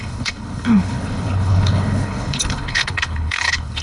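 Hard plastic parts of a car phone mount clicking and scraping as they are fitted together by hand, with a cluster of sharp clicks near the end. A short "oh" about a second in, over a faint low hum.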